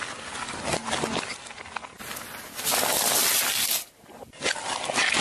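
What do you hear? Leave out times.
Car tyre rolling slowly over soft, squishy objects and crushing them on asphalt: squashing and crackling with gritty tyre-on-road noise. It comes as about four short clips that start and stop abruptly.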